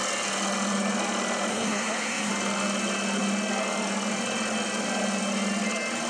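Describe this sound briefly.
Wood lathe running while a turning gouge held on the tool rest cuts into a spinning disc of pale wood, throwing shavings: a steady, unbroken cutting noise over the lathe's motor hum.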